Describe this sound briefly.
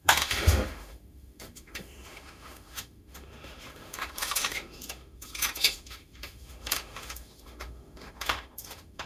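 Scattered clicks and light metallic clinks of hand work on an opened DLP projector's insides: sheet-metal brackets, screws and needle-nose pliers being handled.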